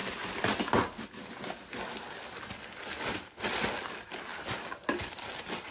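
Clear plastic bag of toilet hardware crinkling as it is handled and lifted out of the bowl, irregular rustles with a sharp crackle about a second in.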